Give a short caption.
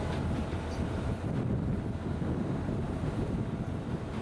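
Long Island Rail Road train running slowly in toward the station platform: a steady low rumble.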